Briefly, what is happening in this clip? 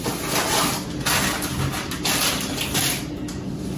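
Thin plastic grocery bag rustling and crinkling in short bursts as items are pulled out of it and set down on a kitchen counter.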